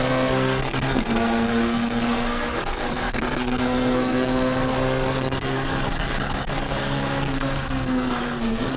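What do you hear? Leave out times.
Ford Fiesta R2 rally car's 1.6-litre four-cylinder engine, heard from inside the cabin, driven hard high in its rev range.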